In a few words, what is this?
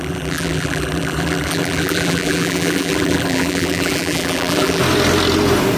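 vehicle engine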